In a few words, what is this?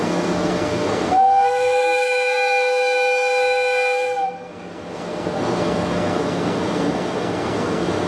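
locomotive horn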